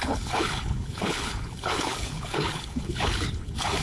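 Repeated water splashes, about one every two-thirds of a second, as water is thrown up beside a wooden boat and a leafy branch is plunged and shaken in the river.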